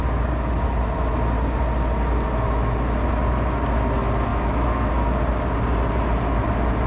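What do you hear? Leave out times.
Vehicle driving along at a steady speed.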